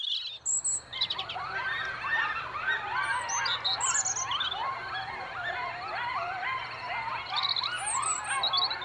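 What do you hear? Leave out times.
Birds chirping in short, high, quick phrases with pauses between them.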